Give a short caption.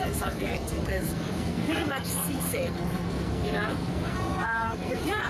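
A woman talking over the steady low hum of a cruise boat's engine running.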